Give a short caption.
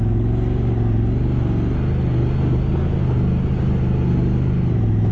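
Honda Talon X side-by-side's parallel-twin engine running at low revs as the machine crawls along a rough dirt trail, heard from inside the cab. It is a steady drone whose pitch rises and falls a little with the throttle.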